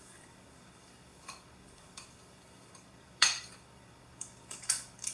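Metal cookie scoop clinking and scraping against a glass bowl of cookie dough: scattered sharp clicks, the loudest about three and a half seconds in and a quick cluster near the end.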